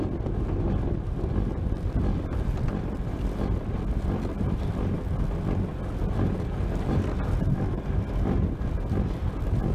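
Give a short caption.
Steady rushing wind and low rumble picked up by a camera inside the clear fairing of a pedal-powered aircraft as it moves fast along the runway.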